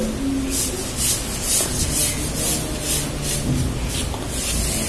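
Pen scratching across card-sheet paper, drawing pattern lines in a run of short strokes, about two a second, faint.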